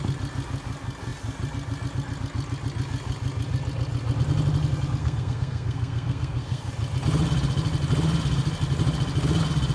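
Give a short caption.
Honda CB77 Superhawk's air-cooled 305 cc parallel-twin engine running just after a cold start, mostly at a steady idle.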